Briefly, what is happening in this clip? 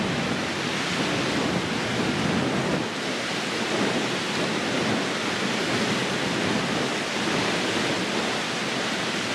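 Steady loud rush of wind-whipped, choppy water washing against a rocky shore, driven by a strong wind of about 60 to 70 km/h.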